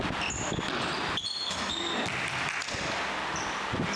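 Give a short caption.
Indoor basketball game: the ball bouncing on the court, repeated thuds, and many short high-pitched squeaks of sneakers on the gym floor. Occasional shouts from players ring out in the echoing hall.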